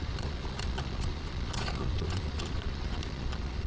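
Small metal hardware clicking as the stainless steel rudder cable's fitting is handled and set onto the rudder hardware, with light, uneven clicks about two a second over a steady low hum.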